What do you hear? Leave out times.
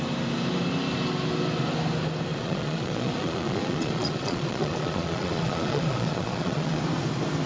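Volvo tracked excavator's diesel engine running steadily under load, its note shifting slightly as the hydraulics work the arm.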